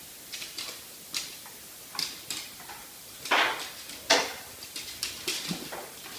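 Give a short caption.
Dog claws clicking and tapping on a hardwood floor as two West Highland White Terriers creep and step about.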